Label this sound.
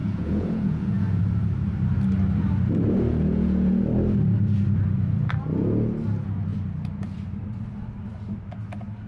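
vehicle engine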